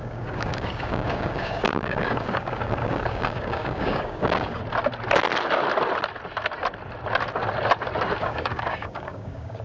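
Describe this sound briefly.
Cabin dash-cam sound of a car sliding off a snowy road into a field: the engine runs under occasional knocks.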